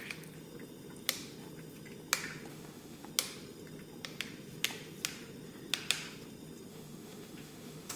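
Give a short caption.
Utensil clicks and knocks while crystallized honey is dug and scraped out of its container into a pot.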